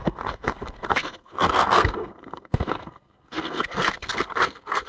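Handling noise: an action camera rubbing and knocking against a jacket as it is carried, giving loud, irregular scraping and rustling bursts on the microphone.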